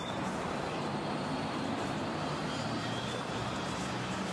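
Steady background rumble of road traffic, a low hum with a constant level and no distinct events.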